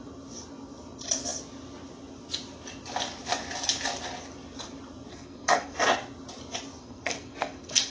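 A person drinking a thick whey protein shake from a clear plastic cup: irregular short sips and swallows with small clicks and taps of the cup, starting about a second in, over a low steady hum.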